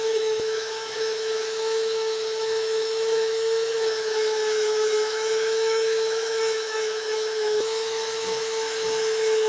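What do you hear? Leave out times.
A handheld power tool's electric motor running with a steady high whine that wavers slightly in pitch as it works the wood.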